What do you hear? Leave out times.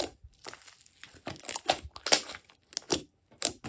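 Hands squeezing, folding and stretching glossy slime: a dense, irregular run of short sticky clicks and pops, broken by a few brief pauses.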